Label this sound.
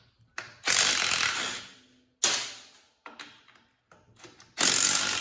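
impact wrench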